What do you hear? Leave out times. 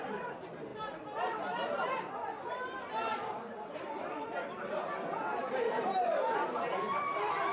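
Many voices talking and calling out over one another at a rugby match, a steady babble with no single clear speaker.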